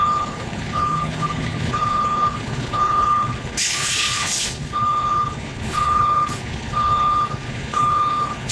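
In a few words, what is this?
backup alarm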